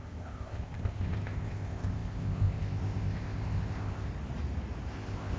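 City street traffic with wind rumbling on the microphone; a heavy vehicle's low engine drone comes up about half a second in, and the noise grows louder overall.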